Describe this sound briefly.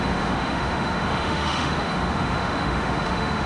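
HO scale model train running on the layout.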